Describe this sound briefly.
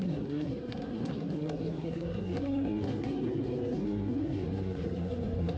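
Jeep engine running, heard from inside the cab as it climbs over sand mounds.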